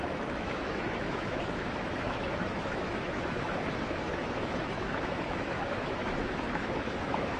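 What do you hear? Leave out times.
Steady, even rushing of a small woodland stream, with no distinct events standing out.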